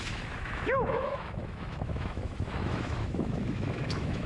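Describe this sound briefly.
Wind buffeting the microphone of a helmet-mounted action camera during a mountain-bike descent, with the rush of tyres over a dirt trail and clattering knocks from the bike over rough ground.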